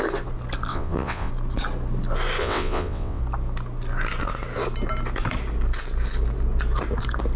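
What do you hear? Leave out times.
Close-miked chewing of spicy stir-fried sea snail meat: irregular wet smacks and clicks of the mouth, with a few louder bursts of chewing. A steady low hum lies underneath.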